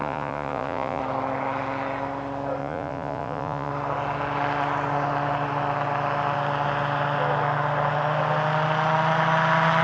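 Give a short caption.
I-TEC Maverick powered-parachute flying car's engine and propeller running steadily at power.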